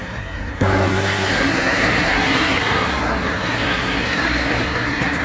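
Steady outdoor rush of road traffic, which gets louder about half a second in, with a couple of short clicks near the end.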